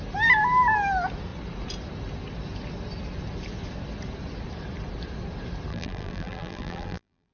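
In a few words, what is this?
cat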